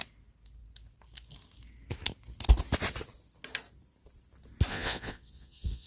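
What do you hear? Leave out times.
Fingers scratching and picking at the shrink wrap on a Blu-ray case in scattered short scrapes and clicks.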